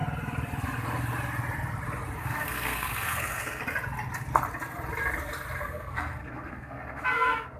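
Outdoor traffic background with a steady low engine rumble, a sharp click about four and a half seconds in, and a short, loud pitched toot near the end.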